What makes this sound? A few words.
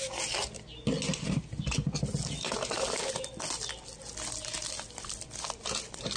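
plastic mailer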